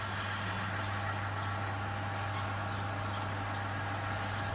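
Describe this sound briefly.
Zillertalbahn narrow-gauge diesel railcar idling at the platform, a steady deep engine hum.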